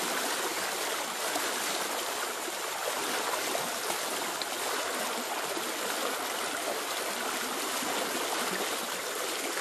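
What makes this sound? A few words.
water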